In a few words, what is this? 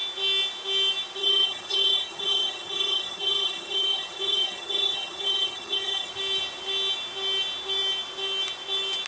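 alarm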